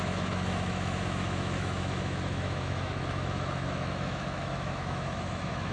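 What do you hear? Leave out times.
Modified John Deere 5405 tractor's turbocharged diesel engine running steadily at an even pitch.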